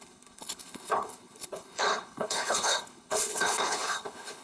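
A spatula scraping and scooping thick cookie dough around a stainless steel mixing bowl, in a series of irregular scrapes and knocks against the metal.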